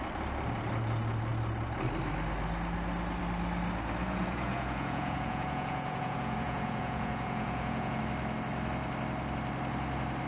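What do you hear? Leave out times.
1997 Freightliner FLD112 dump truck's Caterpillar 10.3-litre inline-six diesel idling with a steady throb.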